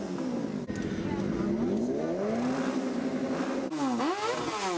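Sport motorcycle engines revving again and again, the pitch climbing, holding and falling back; near the end the throttle is blipped in quicker, sharper revs.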